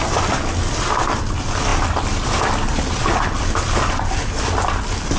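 A plastic-gloved hand squeezing and turning pork neck chunks in marinade in a stainless steel bowl: irregular soft wet squishes and faint crinkles, a few each second.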